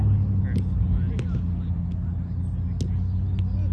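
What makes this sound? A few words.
engine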